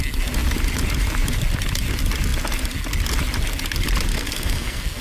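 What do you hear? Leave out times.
Mountain bike descending a dirt singletrack at speed: tyres rumbling over the trail and roots, with a stream of sharp rattles and knocks from the bike as it is jolted over bumps.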